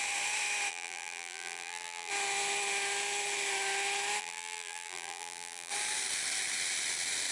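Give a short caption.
Battery-powered chainsaw, fed from a backpack battery, running steadily as it rips lengthwise through an old grapevine's trunk and arms.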